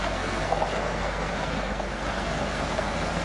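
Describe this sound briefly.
Large wood chipper running steadily while chipping logs.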